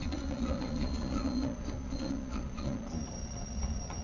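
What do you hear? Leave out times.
3D printer's stepper motors running mid-print: a steady whine whose pitch shifts suddenly a couple of times as the moves change.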